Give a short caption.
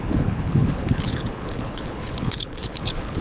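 Irregular clicks and scrapes of a small metal hand tool picking and prying at rock around a geode cavity, loosening grit and rock fragments.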